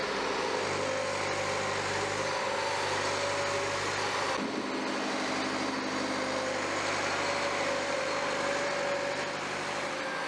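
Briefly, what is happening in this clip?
Liebherr 924 wheeled excavator's diesel engine running steadily under hydraulic load while it works its grapple.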